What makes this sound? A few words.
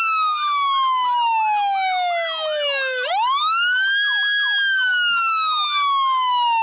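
siren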